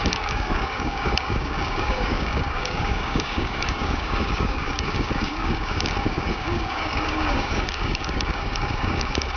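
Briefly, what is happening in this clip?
Wind rushing and buffeting over a bike-mounted action camera's microphone at racing speed, with the hum of tyres and drivetrains from a pack of fixed-gear bikes.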